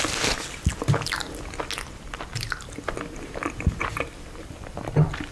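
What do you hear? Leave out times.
Close-miked eating of Napoleon cake: its flaky puff-pastry layers crunching and crackling as they are bitten and chewed, with small clicks of a fork on a plate.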